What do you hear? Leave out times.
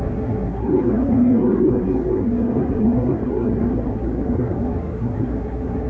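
Steady low rumble running without a break.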